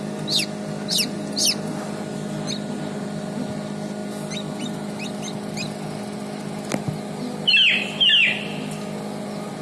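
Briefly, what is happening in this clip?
Day-old chick peeping.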